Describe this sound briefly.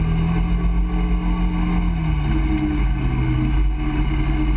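ATV engine running under way on a muddy trail, its revs dipping and rising again several times as the throttle is eased off and opened up, over a steady low rumble.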